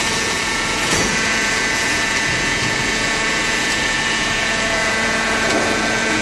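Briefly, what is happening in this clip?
Hydraulic waste-paper baler's power unit running.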